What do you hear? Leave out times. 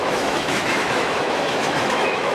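Freight train hopper cars rolling past on a curve: a steady rumble of steel wheels on rail with clickety-clack over the joints and a faint wheel squeal.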